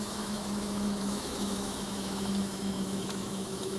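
Chicken pieces frying in oil in a steel kadai while being stirred with a steel ladle, a hiss with a couple of light clicks of the ladle near the end. A steady low hum runs underneath.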